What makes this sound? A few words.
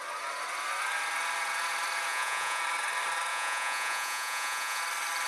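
milling machine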